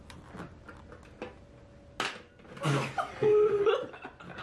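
A few faint clicks from a Pie Face-style game's handle being turned, then a sharp snap as its spring-loaded hand flings whipped cream into a face, followed by a short cry and laughter.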